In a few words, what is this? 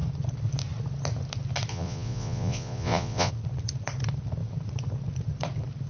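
fire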